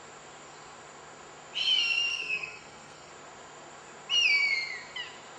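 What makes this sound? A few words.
eagle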